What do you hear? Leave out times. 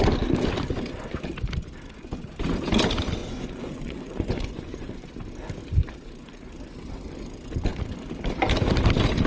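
Mountain bike riding down a dirt trail: tyres rolling over the rough ground with sharp knocks and rattles from the bike over bumps.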